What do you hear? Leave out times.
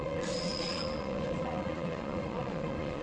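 MF 77 metro train running steadily through a tunnel, heard from inside the car: a constant hum from the motors over wheel-and-rail rumble.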